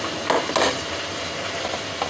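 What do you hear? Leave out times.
Sharp plastic-and-metal clicks and knocks from a green Morphy Richards Accents Pyramid electric kettle being handled and its lid opened.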